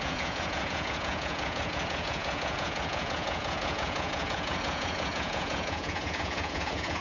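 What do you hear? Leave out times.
Vintage tractor engines idling, one machine after another.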